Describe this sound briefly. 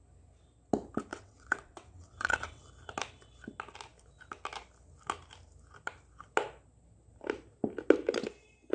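Close-up biting and chewing of crunchy slate pencils.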